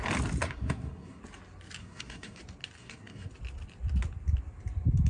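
A cat chewing dry cat kibble: a run of small, quick crunching clicks. Low rumbling bumps on the microphone come at the start and again about four and a half seconds in, the loudest just before the end.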